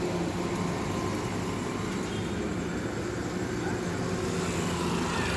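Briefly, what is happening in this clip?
Steady low rumble of outdoor street ambience at night.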